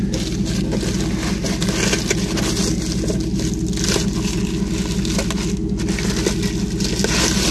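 Rustling and rubbing of a hand-held phone camera being moved about inside a car cabin, over a steady low hum, with a few faint clicks.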